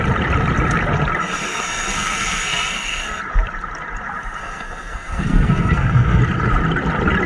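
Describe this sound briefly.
Scuba diver breathing through a regulator underwater: a short hiss on each inhale alternating with a louder rush of exhaled bubbles, about four slow breaths in a steady rhythm.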